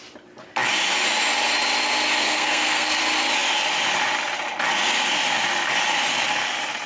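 Ninja food chopper's motor whirring as its blades grind dry ground coffee and seasoning salt into a fine powder. It starts abruptly, runs for about four seconds, stops for an instant, then runs again for about two more seconds before dying away.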